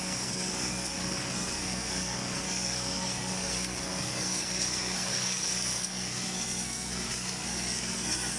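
Steady machinery hum with a high hiss over it, from the automatic girth welding equipment running.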